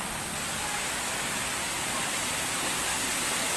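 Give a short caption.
Steady rush of water flowing through a spring-fed resort pool.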